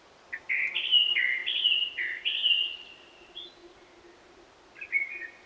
Lithuania, from the abandoned railway
biking on the abandoned railway, in the forest